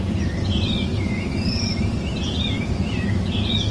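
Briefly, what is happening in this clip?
Dawn chorus: many birds chirping and trilling at once, a dense, continuous mix of high calls over a steady low background rumble.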